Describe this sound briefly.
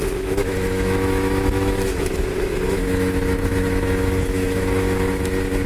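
Braaap Moto4 motorcycle engine pulling through the gears: its pitch climbs and drops back several times as it shifts up.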